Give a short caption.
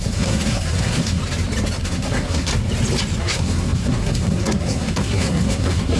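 Tourist train running along a rough farm track: a steady low rumble from the ride, with frequent rattles and knocks from the carriage.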